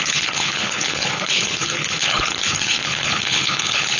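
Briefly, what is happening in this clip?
Mustard seeds, fenugreek and dried red chillies frying in a spoonful of hot oil for a tempering: a dense run of small pops and crackles over a steady sizzle.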